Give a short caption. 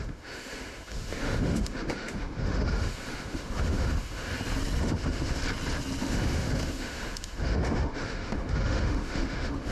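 A mountain bike being ridden over a rough dirt trail. The tyres rumble steadily and wind rushes on the microphone, while the bike jolts and rattles with irregular thumps as it hits bumps.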